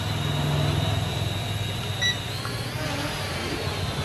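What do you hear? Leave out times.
Small JY019 toy quadcopter hovering, its four propellers and motors giving a steady high whine whose pitch rises and falls now and then as it shifts height.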